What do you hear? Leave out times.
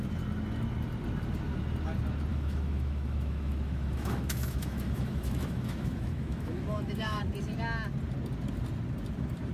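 Jeepney engine running heard from inside the cab, its note shifting up and down as the vehicle accelerates and eases off in traffic.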